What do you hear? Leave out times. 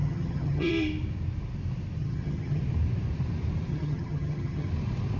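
Steady engine and tyre rumble heard from inside a moving car's cabin.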